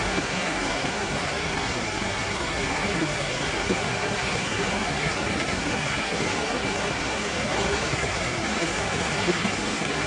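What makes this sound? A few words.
vehicle engine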